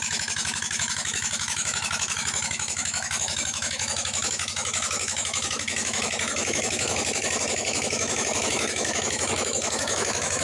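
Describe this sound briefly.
Petter diesel engine running steadily as it drives a tube well pump, with water rushing out of the delivery pipe into a concrete tank.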